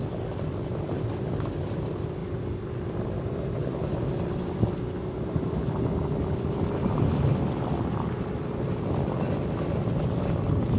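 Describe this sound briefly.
Car engine and tyre noise heard from inside the moving vehicle.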